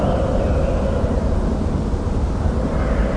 dale, Piramida, Slovenia - distant crowd of spectators
far away football match, crows and a variety of forest's small voices, young spring
6 March, 17:37